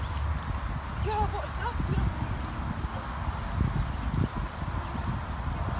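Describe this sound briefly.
Low rumble of wind on the microphone.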